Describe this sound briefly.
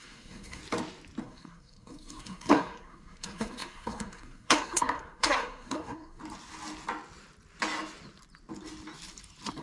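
Irregular clicks, knocks and clatter of cookware and utensils being handled, with a few sharper knocks among softer rattles.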